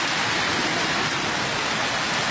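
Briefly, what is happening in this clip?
Heavy storm rain and floodwater running through a street: a loud, steady hiss of water with no letup.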